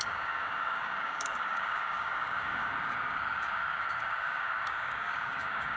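Steady whirring of the small electric motors and gears of radio-controlled construction models, as a tracked loader drives and lifts its bucket. A few faint ticks sit on top.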